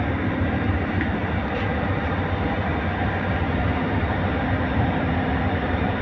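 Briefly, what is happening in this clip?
A tugboat's diesel engine running steadily under load while towing a barge, a constant drone with a held hum.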